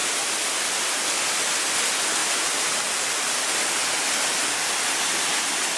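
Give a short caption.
A small mountain waterfall pouring over rocks close to the microphone: a steady, loud rush of falling water with a bright hiss and no change in level.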